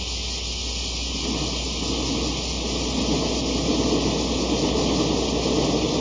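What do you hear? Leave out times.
N-gauge model train running across a model girder viaduct.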